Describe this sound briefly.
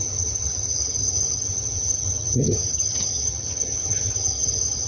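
A steady, high-pitched chorus of forest insects.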